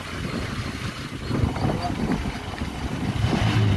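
Engine and road noise from a moving vehicle, heard from its open side window with wind on the microphone; a low engine hum grows louder near the end.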